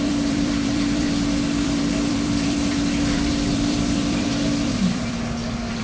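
Tormach 1100MX CNC mill roll-tapping 10-32 threads under flood coolant: coolant spraying and splashing over the part, with a steady machine whine that steps down to a lower pitch about four and a half seconds in.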